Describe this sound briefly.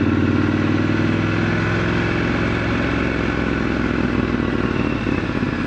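Triumph Scrambler 1200 XC's 1200 cc parallel-twin engine running under way. The revs rise and fall several times, with the pitch climbing and dropping back.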